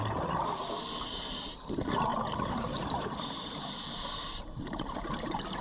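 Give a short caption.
Scuba diver's regulator breathing heard underwater.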